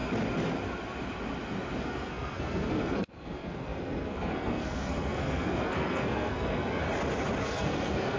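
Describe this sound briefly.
Paris Métro MF 01 train pulling into the station: a steady rolling rumble with steel wheels squealing on the rails.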